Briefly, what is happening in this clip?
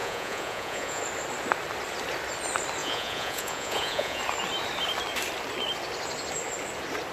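Steady rush of a river's running water, with small birds chirping now and then.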